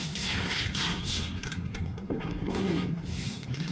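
A series of short, irregular scraping and rattling noises from hands and tools working at a flagstone set in wet mortar, including a tape measure being drawn out across the stone.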